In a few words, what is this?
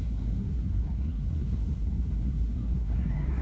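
rumble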